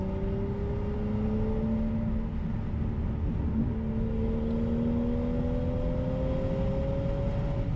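Straight-piped BMW 760Li's V12 exhaust droning inside the cabin under steady acceleration, its pitch slowly rising, over a constant rumble of tyre and road noise.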